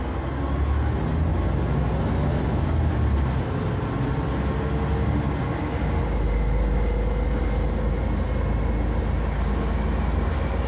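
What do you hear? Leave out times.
Bus running under way, heard from inside the passenger saloon: a really loud, steady low engine drone.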